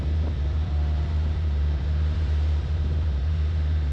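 Small river ferry boat's engine running steadily under way, a loud constant low drone, with rushing wind and water noise over it.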